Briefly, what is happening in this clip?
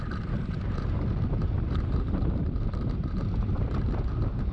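Bicycle race ambience: a pack of racing bicycles circulating on the track, heard as a steady, loud rumbling noise with scattered sharp clicks.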